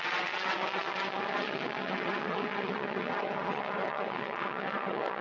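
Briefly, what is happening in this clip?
IAR 99 Soim jet trainer's Viper turbojet passing overhead, a steady jet roar that slowly falls in pitch as the aircraft moves away.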